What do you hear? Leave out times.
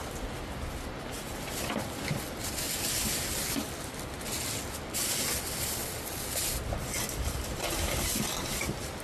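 A fish being worked free of a nylon cast net on bare rock: rustling and about four sharp knocks.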